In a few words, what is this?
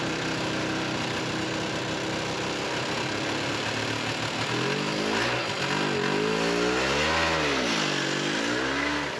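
snowmobile engine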